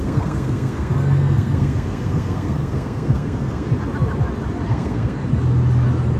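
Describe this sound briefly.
Busy city street.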